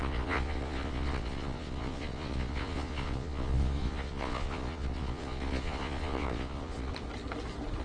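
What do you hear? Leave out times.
Steady rush of wind on the microphone and rolling noise of a bicycle being ridden, with scattered small clicks and rattles.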